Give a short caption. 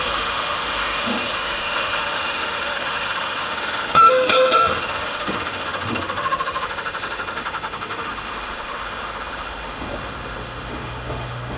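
An abrasive cut-off saw's motor and disc winding down, its whine slowly falling in pitch and fading.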